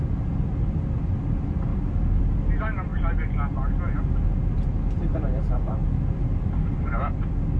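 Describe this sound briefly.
Steady cockpit hum of an Airbus A320 standing at the gate with its engines not yet started.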